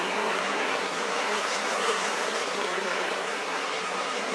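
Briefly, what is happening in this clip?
Royal Canadian Pacific heritage passenger train rolling past on the rails: a steady, loud rumble of wheels on track with a constant drone of several held tones.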